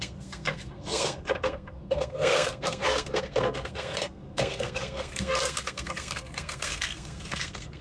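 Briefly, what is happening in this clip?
Metal jewelry chains and pieces clinking and sliding against a plastic tray as hands sort through them, with irregular light clicks and soft rubbing.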